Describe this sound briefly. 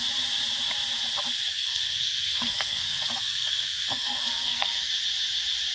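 A steady, high-pitched drone of insects, unchanging throughout, with short, irregular lower calls coming and going under it.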